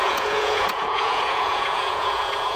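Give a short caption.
Radio-controlled dump truck's electric drive motor and gearbox whirring steadily as it drives and turns on concrete.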